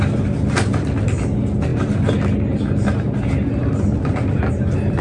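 Rustling and small clicks of a shiny plastic pencil pouch being handled and opened, over a steady low hum.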